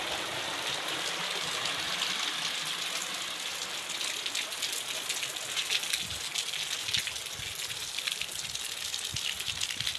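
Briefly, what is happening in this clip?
Heavy rain and rainwater running along a muddy lane: a steady rushing hiss dotted with quick sharp patters.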